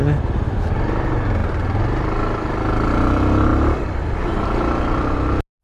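Motorcycle being ridden through city traffic: steady wind rumble on the helmet-mounted microphone over the engine, whose faint tone wavers up and down in the middle. The sound cuts out abruptly just before the end.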